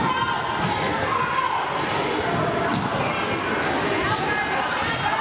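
Live sound of a basketball game in a gym hall: the ball bouncing and sneakers on the hardwood as players run the court, with players and spectators shouting.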